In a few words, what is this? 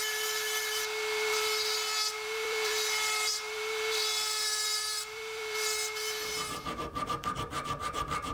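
rotary tool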